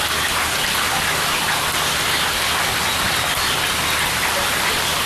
Soundscapes > Urban
2025 04 22 13h07 Gergueil Rain XY
Subject : Garden ambience of rain in Gergueil. Date YMD : 2025 04 22 13h07 Location : Gergueil France. Hardware : Zoom H2n XY mode. Weather : Raining, little to no wind. Processing : Trimmed and Normalized in Audacity.
Zoom, outdoor, Xy, April, raining, cote-dor, Rain, H2n, Gergueil, 2025, ambience